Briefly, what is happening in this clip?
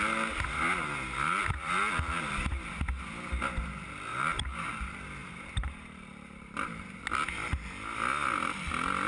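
Suzuki 250 motocross bike's engine revving hard and backing off again and again as it is ridden round a dirt track, heard from the rider's helmet camera.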